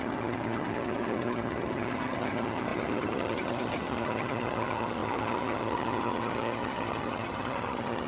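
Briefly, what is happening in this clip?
Loram rail grinder train at work, its grinding stones on the rail making a loud, steady, fast grinding rattle over the hum of its engines and motors.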